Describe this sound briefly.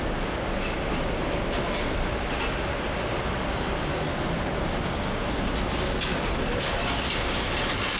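Steady outdoor rumble of road traffic and vehicle engines.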